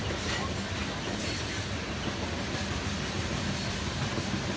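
Freight train of tank cars rolling past on the track: a steady noise of steel wheels running on the rails.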